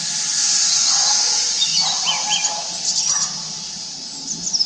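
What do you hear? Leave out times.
Small birds chirping in short, scattered calls over a steady outdoor hiss.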